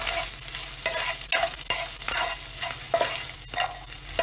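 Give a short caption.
Chopped snail meat, garlic and green onion sizzling in hot oil in a nonstick frying pan, stirred with a wooden spatula that scrapes and taps the pan.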